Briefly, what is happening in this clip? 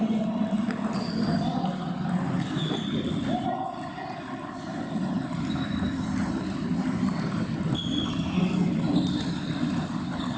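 Table tennis balls clicking off paddles and tables in a large, echoing hall. Several rallies on neighbouring tables overlap, so the clicks come in quick, irregular runs throughout.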